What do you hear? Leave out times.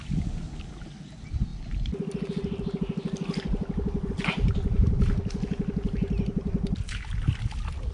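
Water splashing and sloshing around a person wading and ducking in chest-deep water.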